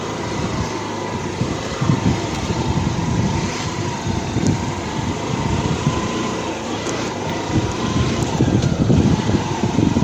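A motor vehicle running steadily with a thin, slightly wavering whine, while wind rumbles in gusts on the microphone.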